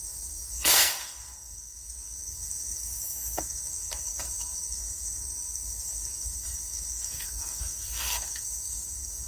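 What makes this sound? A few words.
air rifle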